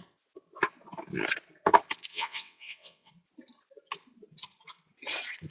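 Hands handling and opening a small cardboard trading-card box: scattered light taps, clicks and rustles, with denser plastic-wrapper crinkling near the end as the pack is taken out.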